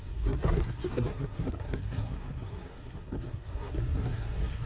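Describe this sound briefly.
Wind buffeting the microphone in a steady low rumble over the tyre noise of a Trek Powerfly 4 electric mountain bike riding downhill on a rough trail, with frequent knocks and rattles from the bike.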